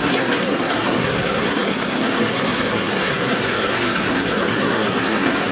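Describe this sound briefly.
Diesel engine of a tractor or mini excavator running steadily, with a few sharp knocks.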